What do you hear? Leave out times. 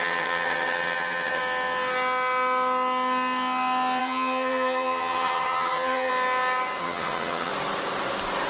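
CNC milling machine running: a steady whine made of several held tones from the spindle and drives.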